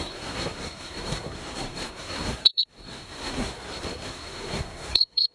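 A dog-training whistle blown in two short double toots, about three seconds apart. This is the turn signal that tells a quartering dog to change direction. Between the toots there is a steady rush of wind noise and footsteps through grass.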